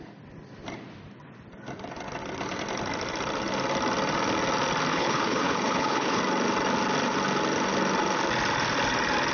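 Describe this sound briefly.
Model hot-air Stirling engine heated by a spirit burner: a few clicks as the flywheel is set turning by hand.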